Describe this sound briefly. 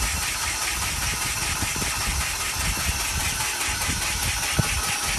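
1890s Sullivan Model H diamond core drill running steadily on compressed air instead of its original steam: a rapid, even mechanical beat under a constant hiss.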